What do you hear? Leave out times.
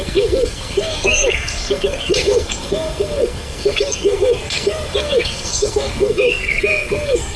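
Bird ambience: low hooting calls, short rising-and-falling notes in quick groups of two or three repeating without a break, with scattered higher chirps of small birds above them.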